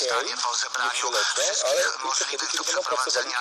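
Continuous talk from a radio broadcast: a person speaking without a pause.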